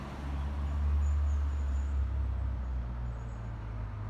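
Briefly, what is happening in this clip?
Road traffic.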